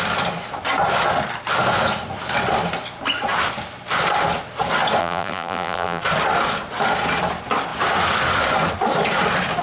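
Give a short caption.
Green cabbage being shredded on a wooden mandoline cabbage slicer with stainless-steel blades.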